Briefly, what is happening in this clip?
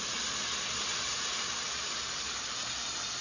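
Hot water poured from a kettle into a pot of rice and browned vermicelli frying in oil, hissing and sizzling as it hits the hot pan.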